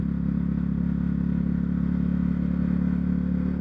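Honda CB Twister 250's single-cylinder engine running at a steady pitch as the motorcycle cruises at about 35 km/h.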